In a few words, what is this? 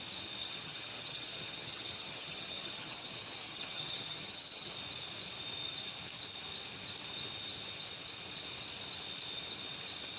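insects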